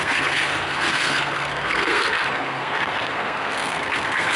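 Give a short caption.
Birdseed poured from a container into a wooden tray feeder, the seeds landing in a dense rattling patter. There is a short pause between a pour of mixed seed and a pour of sunflower seeds.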